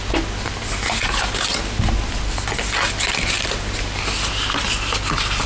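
Cartomancy cards being handled and shuffled by hand over a cloth mat: faint, scattered short flicks and slides of card stock.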